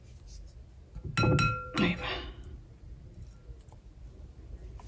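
A glass mixing bowl clinks once as a utensil strikes it, about one and a half seconds in, and rings briefly in a few clear tones; a softer knock follows half a second later.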